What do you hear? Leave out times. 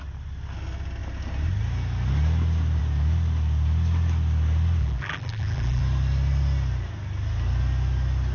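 Jeep JL Rubicon engine revving up and falling back again and again as it crawls over boulders, with a few sharp knocks along the way.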